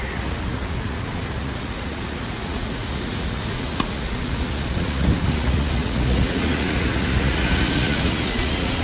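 Steady rushing background noise outdoors, with a single sharp pop about four seconds in: a tennis racket striking the ball on a serve.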